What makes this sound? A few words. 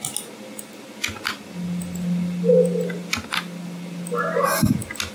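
mouse clicks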